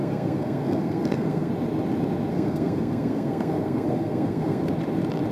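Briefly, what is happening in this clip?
Steady cabin noise of a Boeing 777-300ER in flight, heard inside the cabin: the GE90-115B engines and the airflow over the fuselage as an even low rushing drone with a faint steady hum.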